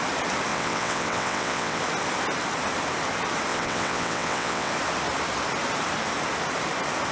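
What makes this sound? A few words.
rain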